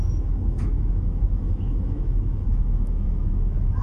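Steady low rumble of a car driving slowly along a street, heard from inside the cabin.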